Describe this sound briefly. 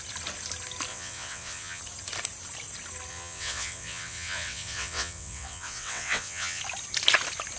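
Water trickling and sloshing with scattered light knocks and clicks.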